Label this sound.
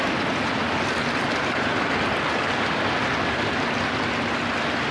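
waves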